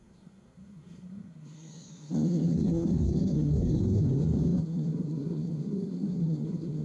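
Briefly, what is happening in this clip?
Portable gas canister camping stove being lit: a hiss of gas.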